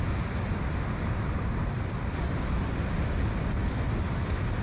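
Wind buffeting the microphone in a steady rumble, over the hiss of ocean swell breaking on the rock ledge.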